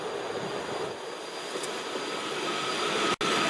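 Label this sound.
freight train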